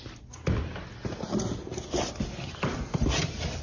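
A large cardboard shipping box being handled and lifted: irregular knocks, scrapes and rustles of cardboard, mixed with the phone's own handling noise.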